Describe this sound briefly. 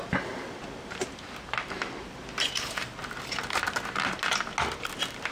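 Hands handling plastic graphics-card power connectors and their cables.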